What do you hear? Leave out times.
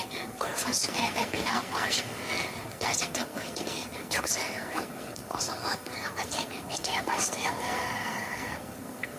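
A woman whispering close to a clip-on microphone, soft hissy speech.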